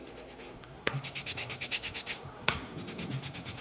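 Hands massaging oiled hair on a scalp: quiet, fast, even rubbing strokes through the hair, with two sharp clicks, one about a second in and another a second and a half later.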